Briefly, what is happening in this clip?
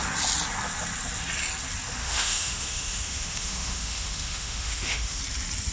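A barbacoa-and-cheese flour-tortilla quesadilla sizzling steadily in beef fat on a flat steel griddle. A few short scrapes come from the metal spatula folding it over.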